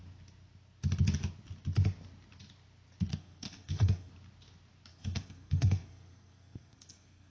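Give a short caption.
Typing on a computer keyboard.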